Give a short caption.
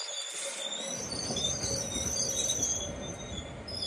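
Passenger carriages rolling slowly around a curve.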